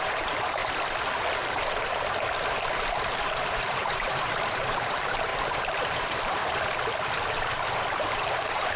Soundscapes > Nature
Bachlauf Sound
Ein Bachlauf in Mecklemburgvorpommern Deutschland. Aufgenommen mit Tascam. A stream in Mecklenburg-Western Pomerania, Germany. Recorded with Tascam.